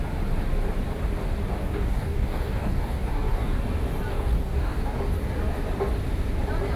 Saint Ignatius High School Station, Luzhou District - walking in the MRT station
walking in the MRT station
Binaural recordings, Sony PCM D50 + Soundman OKM II